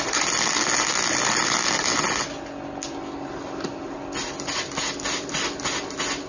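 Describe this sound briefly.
MIG welder with its power turned down, crackling as it welds a caster wheel's mount to steel square tube. It runs in long stretches.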